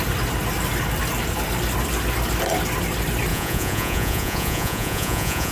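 Sugar syrup for hard candy simmering steadily in a saucepan, with one light click a little under halfway through.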